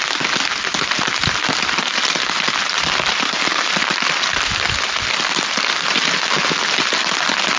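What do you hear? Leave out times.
Steady rain, with many drops tapping on a tarp overhead.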